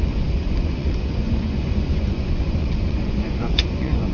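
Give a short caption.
Steady low rumble inside the passenger cabin of an Emirates Airbus A380 as it taxis after landing.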